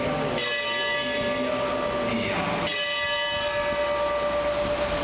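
Altar bells ringing at the elevation of the host during Mass. It is a sustained metallic ringing, rung again about half a second in and again about three seconds in.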